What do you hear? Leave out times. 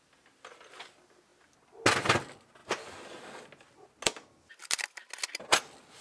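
Steel sockets clinking and clattering against each other and against a thin steel tool box as they are handled, in irregular runs of sharp clicks with short pauses between.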